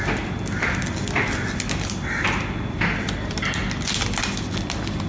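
Handling noise from a new smartphone and its packaging: light rustles about every half second and a few sharp clicks, two of them close together about four seconds in.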